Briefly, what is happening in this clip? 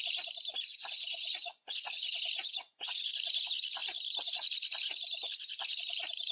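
Young black stork begging for food from the adult at the nest.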